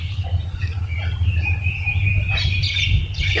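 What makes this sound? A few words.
bird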